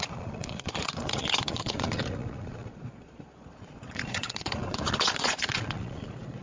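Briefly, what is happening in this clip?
Car tyre rolling over and crushing small plastic toys.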